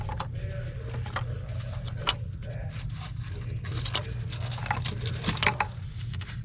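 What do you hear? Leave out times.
Hands working among the wiring, hoses and fuel rail in a car's engine bay, with scattered clicks, scrapes and light rattles of plastic and metal parts being handled.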